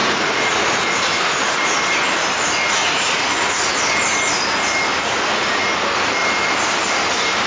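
Steady outdoor background hiss with faint, high chirps of small birds, a run of them through the middle.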